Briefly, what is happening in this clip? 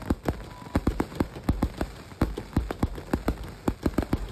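Fireworks display: a rapid run of sharp reports from shells launching and bursting.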